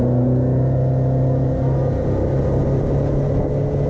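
Engine running steadily at a constant speed, a low hum that holds nearly one pitch.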